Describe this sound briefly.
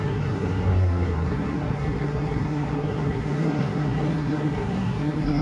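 MTR M-Train electric multiple unit running, heard from inside the car by the door.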